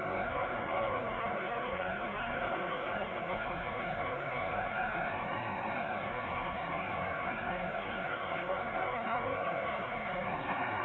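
DJI FPV drone's motors and propellers whining steadily in cruise, several pitches at once over a rushing hiss. The pitch swoops up just at the start and climbs again near the end as the throttle comes up.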